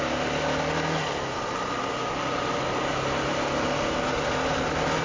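Small motorcycle engine running at a steady cruising speed, with wind noise over the microphone. Its pitch drops slightly about a second in, then holds.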